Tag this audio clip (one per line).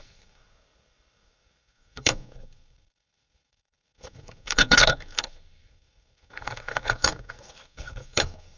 recorder
Foley
technology
eject
player
recording